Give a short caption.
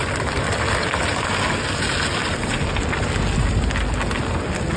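Wind buffeting the microphone over road and tyre rumble from moving vehicles, with scattered crackles.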